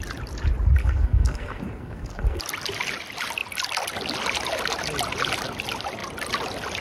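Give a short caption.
Kindling crackling and snapping as it burns in a small metal twig stove.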